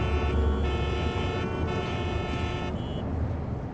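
City road traffic with car and bus horns honking in long, overlapping blasts over a steady rumble of engines. The horns break off briefly a few times.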